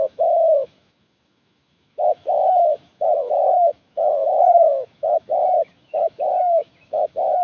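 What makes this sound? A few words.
dove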